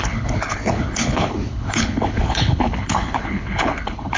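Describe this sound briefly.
English bulldog chewing and smacking its lips.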